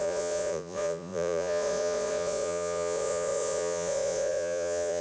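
Steam locomotive's chime whistle sounding a chord of several notes, with steam hiss. It blows the end of a long blast, a brief toot about half a second in, then a long blast that cuts off just before the end, each sagging slightly in pitch as it closes. This is the tail of a grade-crossing signal.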